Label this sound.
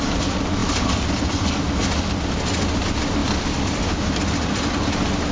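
diesel locomotive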